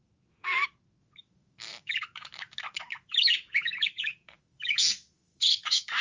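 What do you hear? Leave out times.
Budgerigar warbling and chattering in a stream of quick chirps, clicks and squawks broken by short pauses.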